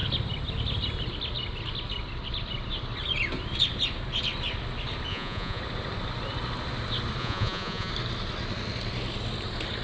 Wujiangbeiti Rd., Jincheng Township - In the street
In the street, Birds singing, Traffic Sound
福建省, Mainland - Taiwan Border, 4 November